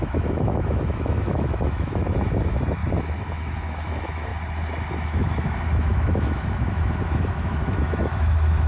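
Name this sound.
tractor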